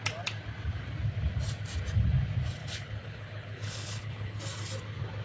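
Aerosol can of penetrating lubricant sprayed into a car's power-mirror folding mechanism in a series of short hissing squirts, the longer ones coming about once a second from three and a half seconds in. A low rumble runs underneath, swelling between one and a half and two and a half seconds in.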